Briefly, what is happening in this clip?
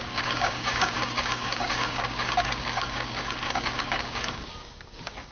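Janome Combi DX 502 running on its serger (overlock) side: a steady motor hum under rapid clicking from the needle and loopers as it stitches a rolled hem through two layers of heavy, felt-like fabric.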